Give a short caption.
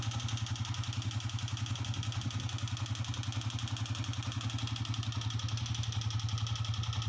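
Honda CG125's single-cylinder four-stroke pushrod engine running at a raised idle with a constant tappet tick-tick. The tick persists even after the head, cylinder and piston rings were redone and the tappets adjusted, and the engine stalls if let down to a slow idle.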